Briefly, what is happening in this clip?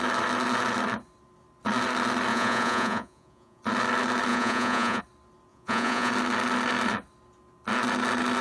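Long Range Systems restaurant pager going off after a HackRF replay of its page signal. It plays a short run of falling beep tones.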